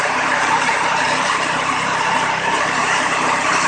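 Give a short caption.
Motor-driven straw chopper (chaff cutter) running steadily with a constant mechanical drone.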